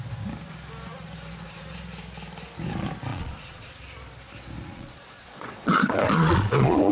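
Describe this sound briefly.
Lions squabbling at a kill.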